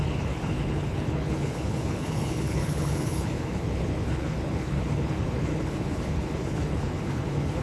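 Steady low hum and rumble of a Sydney Trains Waratah electric train standing at the platform, with no rise or fall in pitch.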